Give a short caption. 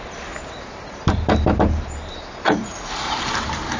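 Several sharp knocks.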